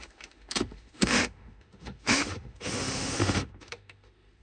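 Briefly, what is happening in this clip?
A ratchet with a 10 mm socket working the shifter assembly's mounting bolts loose.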